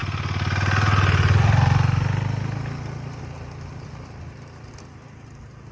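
Husqvarna Svartpilen 401 single-cylinder motorcycle engine pulling away close past the microphone, then fading as it rides off into the distance. It is loudest about one and a half seconds in.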